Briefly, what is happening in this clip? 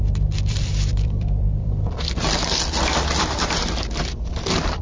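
Volcanic gravel bonsai substrate poured from a plastic soil scoop into a plastic basket pot, in several gritty pours with scraping in between.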